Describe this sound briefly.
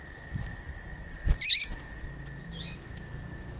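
Female papa-capim seedeater calling.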